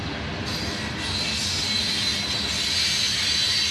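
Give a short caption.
Freight train of covered hopper cars rolling past.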